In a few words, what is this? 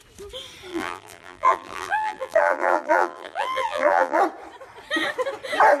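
dog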